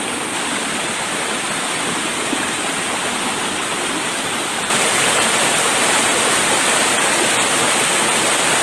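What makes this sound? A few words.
river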